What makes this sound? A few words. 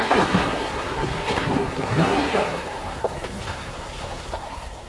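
water splashing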